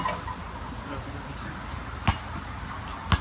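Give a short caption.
A basketball bouncing on an outdoor asphalt court in single sharp thuds.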